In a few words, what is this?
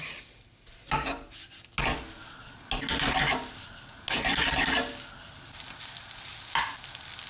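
stir-frying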